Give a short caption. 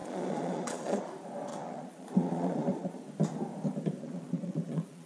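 Hands fumbling a plastic smoke detector and its wiring-harness plug, rustling with scattered light clicks and knocks as the connector is pushed at a socket it will not seat in.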